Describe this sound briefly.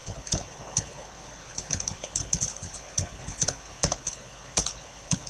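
Typing on a computer keyboard: an irregular run of quick key clicks, sometimes in small bursts of several keys, with short pauses between.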